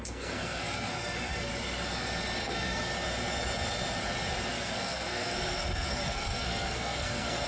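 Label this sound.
hot-air blower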